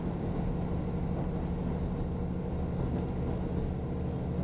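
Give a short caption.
Diesel railcar running at speed, heard from inside the passenger cabin: a steady engine drone with wheel-on-rail rumble.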